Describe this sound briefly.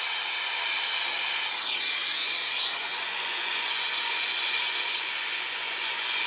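TurboTorch air-acetylene torch burning with a steady hissing rush and faint steady whistling tones, heating copper pipe for brazing. Its tone shifts slightly a few times.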